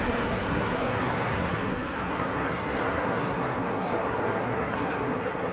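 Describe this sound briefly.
1950s ex-Vestische articulated tram pulling away.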